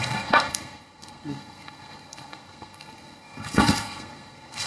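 Dishes handled on a table: a sharp knock about half a second in and a short, rougher clatter about three and a half seconds in.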